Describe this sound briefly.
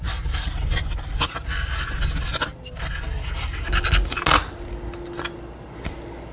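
Small metal watchmaker's tools scratching and clicking on a fusee pocket watch movement as it is taken apart.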